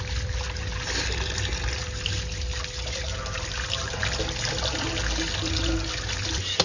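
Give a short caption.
Tap water running into a stainless-steel bowl as green grapes are rinsed and swished by hand.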